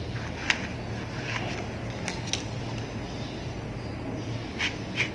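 Small magnetic balls clicking as a sheet of them is handled and pressed into place: a few sharp, separate clicks, two of them close together near the end, over a faint steady hum.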